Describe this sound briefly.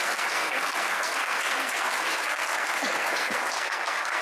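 Audience applauding steadily in a lecture hall, a dense clatter of many hands clapping.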